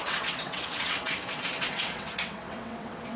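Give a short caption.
A small cardboard eyeshadow sampler package being opened by hand.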